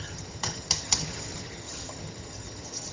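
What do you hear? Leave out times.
A paintbrush being rinsed in a water jar, knocking against the jar's side.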